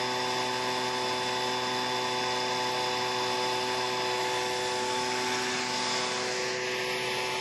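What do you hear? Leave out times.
Gold Exorcist gold recovery machine running steadily: a continuous motor hum with several steady tones over a noisy wash.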